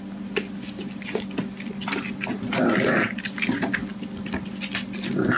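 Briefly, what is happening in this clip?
Puppies playing on a plywood ramp: claws tapping and scrabbling on the wood.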